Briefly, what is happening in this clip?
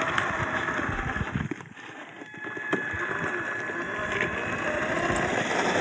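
Traxxas TRX-4 RC crawler's stock electric motor and gears whining, rising and falling in pitch with the throttle, over tyres crunching on dirt and rocks.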